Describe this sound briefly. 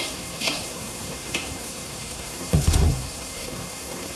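Chicken simmering in vinegar and its own juices in a metal wok: a steady bubbling sizzle with scattered small pops.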